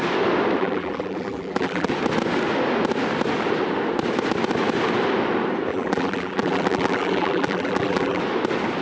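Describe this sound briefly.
Aerial fireworks shells bursting in rapid succession: a dense, loud, unbroken barrage of overlapping bangs and crackle.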